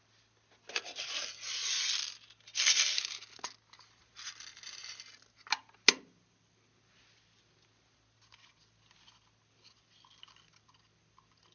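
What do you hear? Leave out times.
Hands handling plastic toy bottles: scattered clicks and taps.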